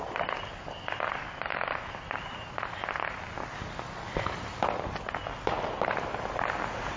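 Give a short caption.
Small firecrackers popping in an irregular series of sharp cracks, some coming two or three in quick succession.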